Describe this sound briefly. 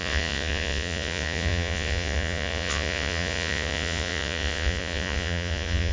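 Steady low rumble and hiss, with light clicks and taps scattered through as food is tipped into a frying pan over a canister camp stove.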